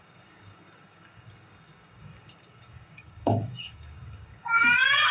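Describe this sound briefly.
Fried fish pieces dropped into a kadai of boiling curry gravy.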